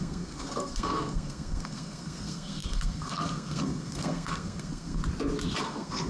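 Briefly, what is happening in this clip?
Small wood fire crackling in a portable metal brazier, with scattered sharp snaps and pops at irregular intervals.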